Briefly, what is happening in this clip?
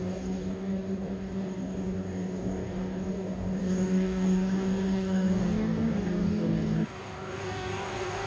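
Multirotor delivery drone's propellers and motors humming steadily.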